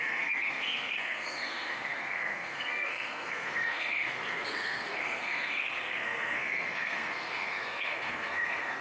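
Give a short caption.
Dawn chorus of many small birds chirping and singing, overlapping all the way through.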